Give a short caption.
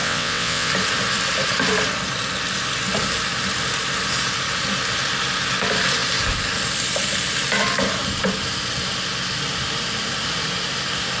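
Vegetables and chicken sizzling in a cast-iron skillet as a stir-fry, turned with a wooden spatula, with scattered scrapes and knocks of the spatula against the pan over a steady hiss.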